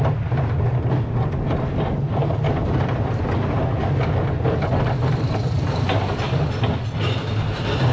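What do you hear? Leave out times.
Steel roller coaster train heard from the front seat: the wheels rumble and clatter along the track.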